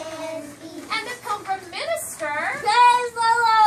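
Young children singing or chanting together, ending in one long, loud held note that starts about three seconds in and falls in pitch.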